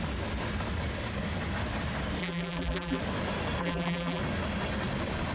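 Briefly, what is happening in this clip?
Railroad cars of a passing train rolling by close at hand, a steady loud rumble with the clatter of wheels over the rails.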